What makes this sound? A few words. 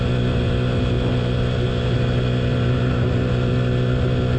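motorbike engine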